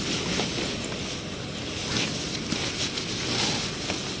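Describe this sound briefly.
Plastic bags rustling and crinkling as they are handled, with scattered small clicks and knocks of loose items being moved about.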